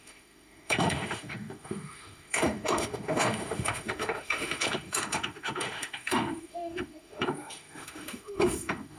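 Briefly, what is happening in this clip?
Adjustable wrench clicking and clinking against a bolt on a car's radiator support as the bolt is worked loose and handled: irregular sharp metal taps and knocks.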